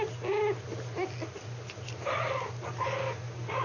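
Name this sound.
puppy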